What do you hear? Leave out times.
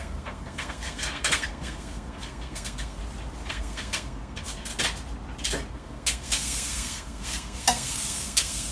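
A cloth wiping along ceiling fan blades in irregular swipes, with scattered light clicks and knocks.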